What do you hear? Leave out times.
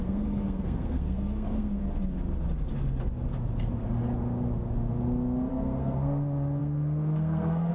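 Peugeot 206 S16's four-cylinder engine heard from inside the cabin while driven hard on a track. The engine note holds, wavers, and drops suddenly at gear changes and lifts.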